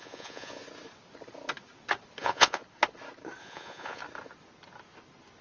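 Plastic hard-drive bay cover on the underside of a laptop being pressed and snapped into place: a handful of sharp plastic clicks between about one and a half and three seconds in, among quieter handling and rubbing noise.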